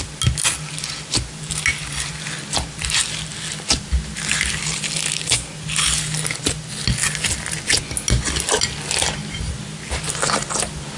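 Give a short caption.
Clear slime loaded with glitter and makeup being kneaded and squeezed by hand, making irregular wet crackling, popping and squelching sounds.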